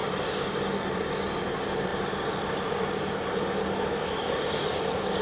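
Steady, unchanging engine drone with a constant low hum.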